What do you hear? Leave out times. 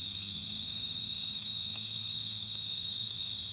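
Crickets trilling steadily on one unbroken high note, over a faint low hum.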